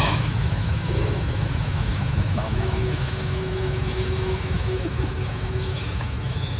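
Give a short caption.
Steady high-pitched insect chorus.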